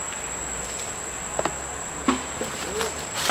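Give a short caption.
Steady high-pitched drone of insects.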